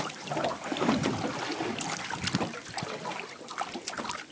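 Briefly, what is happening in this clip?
Sea water lapping and trickling against a boat's hull, with small irregular splashes.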